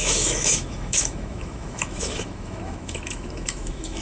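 A person biting and chewing dry smoked pork, with wet, crunchy mouth sounds. A sharp crunch comes about a second in, and a few softer clicks follow.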